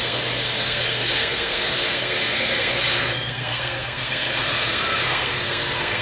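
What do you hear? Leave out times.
RC hydraulic bulldozer running as it tracks through and rips up soil: a steady low hum with a higher machine tone that rises and falls as it works.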